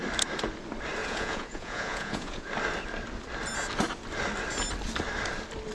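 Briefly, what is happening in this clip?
Mountain bike ridden fast along a dirt forest singletrack: tyres rolling over the trail, with the chain and frame rattling and clicking over bumps all the way through.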